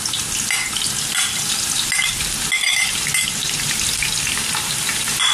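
Sliced onions sizzling in hot oil as they go into the pot, a steady high hiss. A steel spoon clinks sharply about seven times as the onions are scraped in and stirred.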